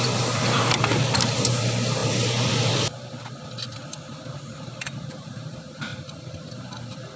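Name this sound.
machine hum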